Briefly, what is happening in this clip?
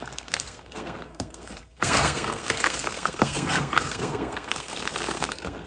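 Blocks of Ader gym chalk (magnesium carbonate) crushed in the hands, crunching and crackling as they snap and crumble into powder.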